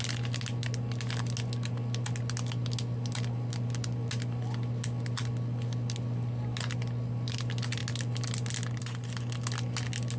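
Hockey trading cards handled by hand, a run of small clicks and rustles as they are sorted through, over a steady low hum.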